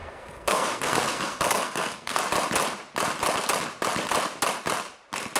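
Handgun fired in a rapid string at bowling-pin targets, the sharp shots following about three a second from about half a second in, unevenly spaced and sometimes close together.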